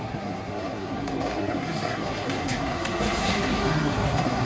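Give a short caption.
Street traffic: a motor vehicle's engine running and growing louder.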